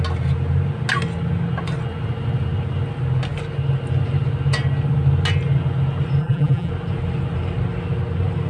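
A spatula knocks and scrapes against a stainless steel pan while chicken livers and gizzards are stirred. There are a few sharp clicks, the loudest about a second in, over a steady low rumble.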